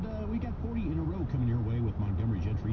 neoscenes: radio scan on I-40
Continental Divide, NM, USA